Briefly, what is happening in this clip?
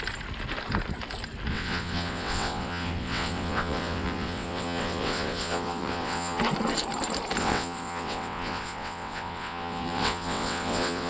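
Hardtail e-mountain bike ridden over a dry dirt forest trail: steady tyre noise on the ground with frequent rattles and knocks from the bike over bumps. A faint wavering whine comes and goes.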